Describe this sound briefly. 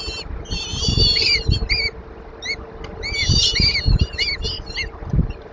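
Peregrine falcon chicks begging at feeding time with bursts of shrill, high-pitched calls, many in quick series. Dull knocks and scrapes come from the birds moving in the wooden nest box.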